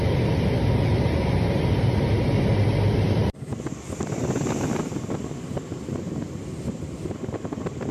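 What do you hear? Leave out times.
Turboprop aircraft heard from inside the cabin: the engine and propeller make a loud, steady drone with a strong low hum.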